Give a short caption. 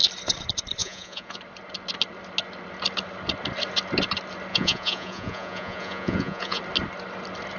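Metal fork and chopsticks scraping and tapping against a frying pan while stirring fried rice.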